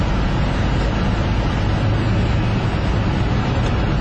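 Car engine and road noise heard from inside the cabin while driving, a steady low drone that holds an even level throughout.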